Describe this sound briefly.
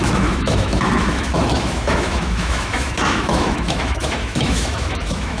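Taekwondo sparring.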